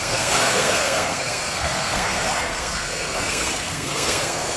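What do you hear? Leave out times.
A 1:24 scale slot car, the homemade Jaguar XJR-9, lapping an electric slot-car track: a hissing whine from its motor and tyres on the track swells and fades repeatedly as it comes past and goes away.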